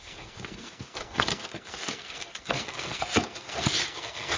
Unpack the gift box
karton, box, packet, geschenk, wrap, cardboard, gift, pappe, rustle, wrapping-paper, carton, case, papier, open, paper, unpack